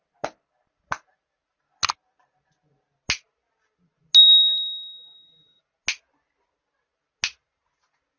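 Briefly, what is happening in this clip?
About ten sharp finger snaps, unevenly spaced, next to a homemade CD4017 clap-switch circuit; each snap toggles the light bulb it controls on or off.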